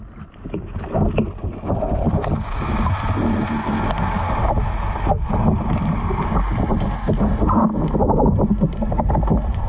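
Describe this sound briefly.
Water sloshing and gurgling against an underwater action camera as a spearfisher swims and handles his speargun, with scattered knocks from the gear.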